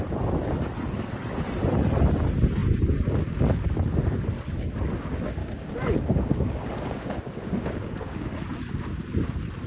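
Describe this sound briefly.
Muddy water splashing and churning steadily as water buffalo wade a wooden-wheeled cart through a flooded rice paddy.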